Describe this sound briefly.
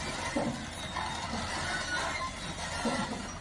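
Caterpillar crawler bulldozer's diesel engine running with a steady low rumble while its steel tracks squeal and clank as it moves.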